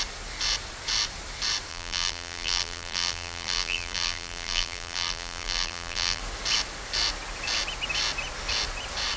Berneray - Berneray night. Corncrakes & seals
A late summer night on Berneray, Outer Hebrides. Corncrakes and seals in the distance. Stereo recording made on DPA 4060's.
Scotland, United Kingdom